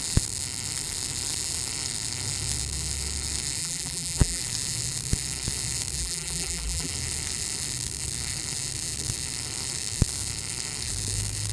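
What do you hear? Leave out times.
MIG welding arc from an NBC 288 welder laying a continuous bead on steel plate.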